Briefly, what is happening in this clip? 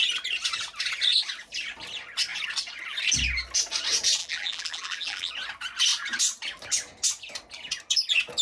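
Budgerigars chirping and warbling in fast, continuous chatter.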